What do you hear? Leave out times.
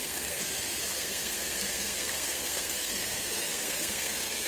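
Small stream running steadily, water spilling over rocks into a pool.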